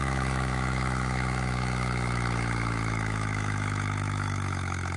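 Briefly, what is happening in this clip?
John Deere tractor's diesel engine running under load while pulling a disc harrow through soft soil.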